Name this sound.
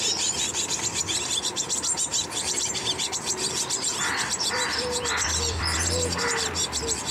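songbird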